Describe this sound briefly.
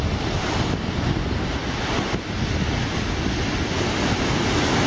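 Ocean surf: waves breaking and washing in a steady rush, with wind buffeting the microphone.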